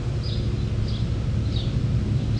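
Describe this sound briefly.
Summer outdoor ambience.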